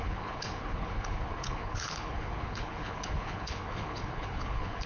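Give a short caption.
Eating by hand: chewing mouthfuls of rice and dal.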